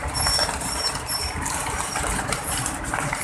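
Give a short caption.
Zebra dove pecking rice grains off pavement: a light patter of small taps.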